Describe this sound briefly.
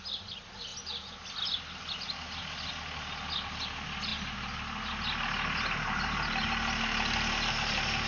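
Small birds chirping busily in quick, high chirps.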